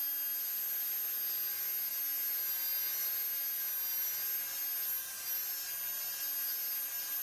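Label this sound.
rotary tool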